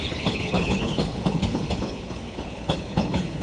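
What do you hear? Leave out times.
Sanriku Railway diesel railcar pulling out and passing close by: its diesel engine's low drone builds.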